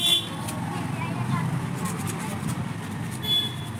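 Steady rumble of road traffic with two short high horn toots, one at the start and one near the end. Under it, sandpaper is being rubbed by hand over the small metal contact points of an electric iron's thermostat to clean off carbon.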